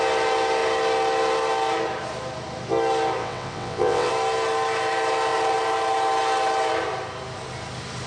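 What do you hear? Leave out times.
Train locomotive's air horn sounding six blasts: a long one, a short one, another long one.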